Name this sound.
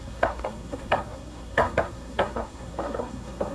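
shelf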